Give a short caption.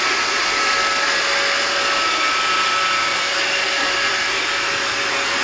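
iRobot Roomba 560 robot vacuum running steadily as it cleans a laminate floor: a continuous motor whir and brush hiss with a faint hum.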